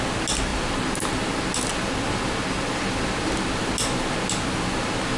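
A handful of faint, sharp computer mouse clicks, about five spread through near silence, as objects are clicked and dragged on screen.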